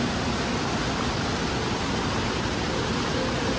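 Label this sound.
ambient noise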